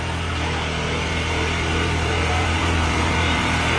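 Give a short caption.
A motorbike engine running steadily at idle in the alley below, with an even, unchanging pitch and slowly growing louder.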